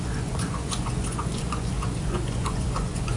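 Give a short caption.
A puppy chewing and gnawing on a chicken drumstick: faint, irregular small clicks and crunches of teeth on meat and bone.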